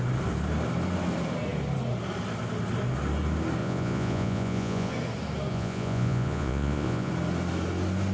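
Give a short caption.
Mercedes-Benz OM606 3.0-litre turbo-diesel straight-six on a chassis dyno, running a stage 1.5 tuned ECU.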